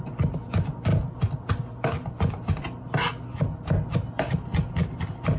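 Chef's knife rock-chopping fresh rosemary leaves finely on a cutting board: a quick, uneven run of blade taps, about three a second.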